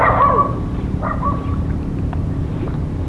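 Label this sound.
animal call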